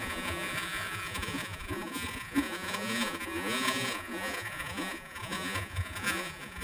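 Motocross bike engine, heard from the rider's helmet, revving up and dropping off again and again as the throttle is worked and gears are shifted around the track. Two sharp thumps break in, the louder one near the end.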